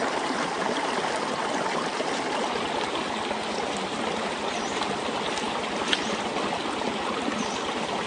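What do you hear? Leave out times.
Running water from a stream, steady.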